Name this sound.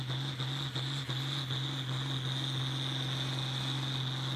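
tractor engine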